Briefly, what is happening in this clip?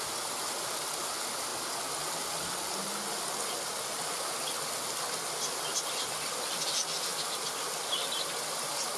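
Water of a small rocky stream cascade pouring over stones: a steady rush, with a few faint high chirps here and there.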